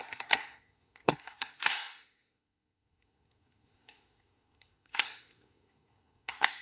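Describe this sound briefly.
Sharp plastic clicks and clacks from a LEGO-brick MP5 model as its reloads are acted out by hand, coming in small clusters with short pauses between them.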